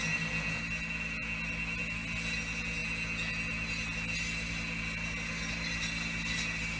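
Tractor engine running steadily with a Collard hedger's hydraulically driven cutters spinning and cutting through pomegranate branches, a steady high whine over the engine.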